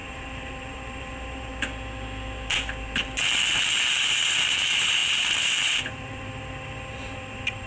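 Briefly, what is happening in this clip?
Electric arc welder tacking a steel bearing plate onto a go-kart frame: a few short crackling arc strikes.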